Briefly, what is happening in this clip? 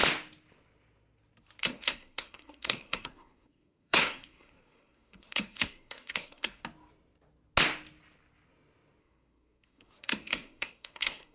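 A Savage Mark II bolt-action .22LR rifle firing single shots.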